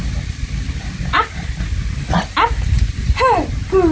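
Bulldog puppy whining in short bursts, about four brief whines across the few seconds, a pair close together in the middle and the later ones sliding down in pitch.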